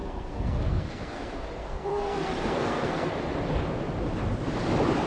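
Small waves breaking and washing up over a pebble beach, with wind on the microphone; the wash grows louder about one and a half seconds in.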